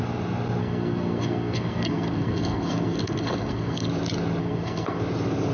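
Small scattered clicks and scratches of fingers picking a deformed bullet slug out of a splintered wooden stud, over a steady low hum.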